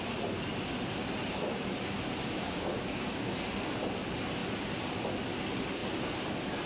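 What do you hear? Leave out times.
Crabtree tin-plate printing press running, its rollers and sheet feed making a loud, steady, dense mechanical noise that holds even throughout.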